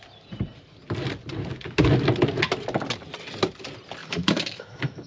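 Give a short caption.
Old painted wooden roof panel of a boat's wheelhouse being wrenched off by hand, with a run of sharp cracks, knocks and splintering as it breaks away from its few fixings.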